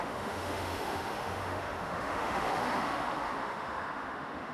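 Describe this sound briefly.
Road traffic on a city street: cars passing one after another over a steady hum of traffic.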